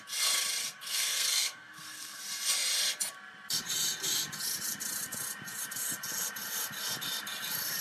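A turning tool cutting into a spinning areca-wood blank on a lathe, in repeated strokes of a second or less with brief breaks between them. Under the cutting runs the steady whine of the lathe's electric motor.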